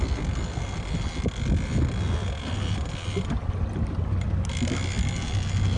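Big-game fishing reel being cranked in with a fast ticking whir while the rod is bent under a hooked tuna; the winding stops for about a second near the middle, then starts again.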